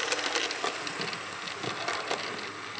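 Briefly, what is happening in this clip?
Hornby OO gauge LMS Stanier Class 4P 2-6-4T model locomotive running on the track, its motor and wheels giving a steady rattle with many small clicks.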